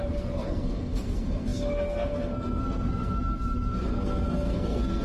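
Historic tram running with a steady low rumble from its wheels on the rails, while its wheels squeal as it rounds a curve: two short squeals in the first couple of seconds, then a long high-pitched squeal held until near the end.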